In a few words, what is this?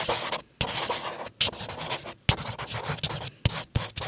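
scratching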